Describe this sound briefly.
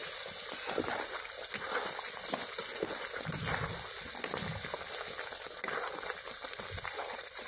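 Tomato-onion masala sizzling and bubbling in a steel kadai, a steady hiss.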